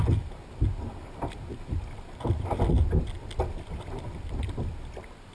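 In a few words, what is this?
boat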